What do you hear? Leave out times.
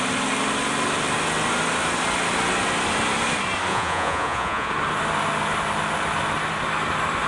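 Series II 3800 V6 and Getrag 282 transaxle of a 1988 Fiero heard from underneath while driving.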